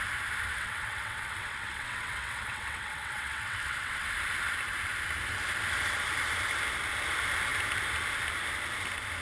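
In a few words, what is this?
wind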